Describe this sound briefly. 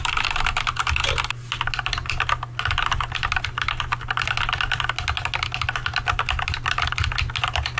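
Fast, continuous typing on an Archon AK87 mechanical keyboard with Tealios V2 linear switches, first with the switches unlubricated.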